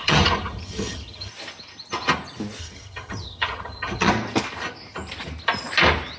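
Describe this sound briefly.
Irregular metal knocks, clanks and clicks from hand work on a steam roller's smokebox front and front roll.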